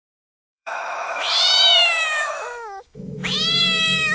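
Cat meowing: two long, drawn-out calls, each rising and then falling in pitch, the second following right after a brief gap. Both start and cut off abruptly.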